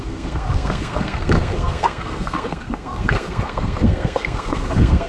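Kayak paddle strokes: the blades dipping into the river, with water splashing and dripping in short irregular bursts over a low wind rumble on the microphone.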